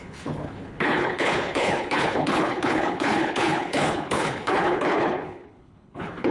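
Hammer striking, nailing the corner of a wooden formwork (shuttering) box: a run of about a dozen quick blows, about three a second, then after a short pause one last louder blow near the end.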